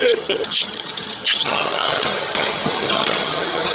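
A heavy rubber medicine ball bouncing on a rubber gym floor: a string of sharp thuds at uneven intervals, the loudest in the first second.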